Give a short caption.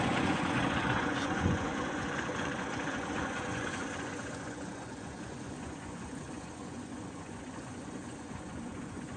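Motorboat engine idling.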